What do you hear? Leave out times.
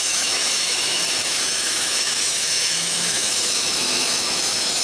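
Steady, loud hiss of factory machinery while an EPS foam 2D CNC shape-cutting machine runs a cut, with faint motor whines gliding slowly up and down in pitch now and then.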